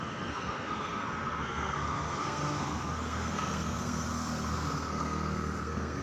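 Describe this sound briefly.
Steady road traffic noise from motorbikes, scooters and cars moving along a main road.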